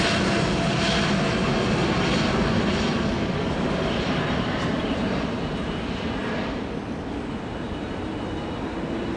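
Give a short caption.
Boeing 787-8 airliner with Rolls-Royce Trent 1000 turbofans at take-off thrust, climbing out low overhead.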